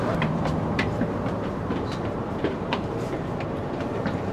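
Train running: a steady low rumble with scattered sharp clicks and knocks.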